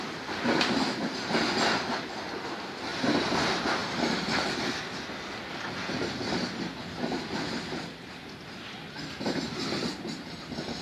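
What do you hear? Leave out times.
Container freight train's flat wagons rolling past close by.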